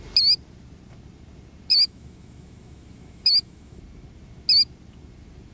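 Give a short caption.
Killdeer calling.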